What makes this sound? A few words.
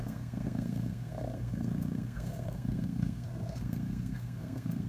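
cat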